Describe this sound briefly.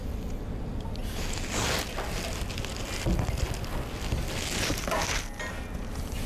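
Handling noise as the rear pad of a motorcycle split seat is pressed down and fitted onto the frame: a few scattered knocks and rustles.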